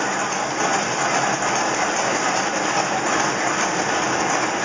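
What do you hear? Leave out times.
Puffed corn snack production line running: a steady, even noise of the machinery and conveyors moving the puffed pieces along metal trays.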